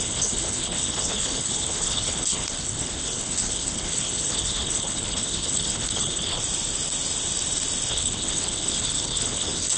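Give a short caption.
Steady high-pitched chorus of crickets and other field insects.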